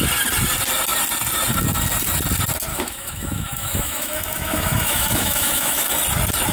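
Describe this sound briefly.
Battery-powered ride-on toy motorcycle driving along a concrete sidewalk.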